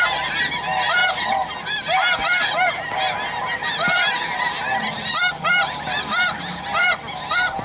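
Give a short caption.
A flock of snow geese calling.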